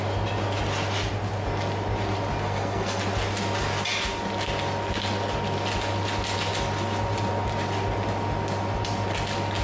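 A knife cutting through a slab of baked brownies with a crisp, flaky top, making scattered small clicks and taps as the blade goes down against the tray, with one sharp knock about three and a half seconds in. A steady low machine hum runs underneath.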